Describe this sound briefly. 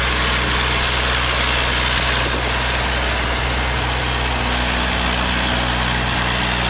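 Eicher tractor's diesel engine running steadily under load, pulling a trolley on a soil ramp.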